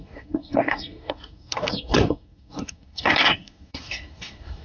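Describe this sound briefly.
Sharp metallic clicks and clinks of a brass key going into and turning in a small handmade steel padlock, at irregular spacing.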